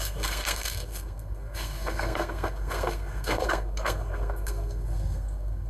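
Rustling and crinkling of a paper takeaway bag and a plastic ketchup sachet being taken out and torn open, in short irregular bursts with a few sharp clicks.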